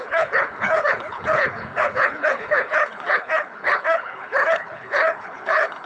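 German Shepherd barking steadily at the protection helper, about three sharp barks a second, while guarding him face to face in the hold-and-bark phase of protection work.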